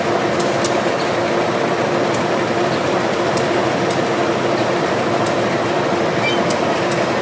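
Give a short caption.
GE diesel-electric locomotives running in a station yard, a steady engine drone, with a few sharp metallic clicks during shunting.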